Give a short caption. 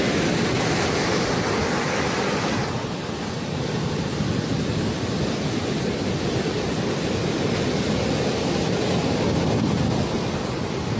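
Ocean surf breaking on a sandy beach, a steady rushing noise with some wind on the microphone.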